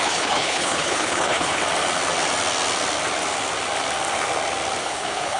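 Case IH CVX175 tractor running steadily under load as it pulls a six-furrow Kuhn plough through the ground, heard as an even rushing noise with a faint steady whine.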